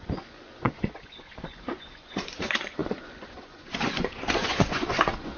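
Footsteps walking over stones and dry leaf litter, about two steps a second. From about two seconds in, louder crunching and rustling of leaves and twigs.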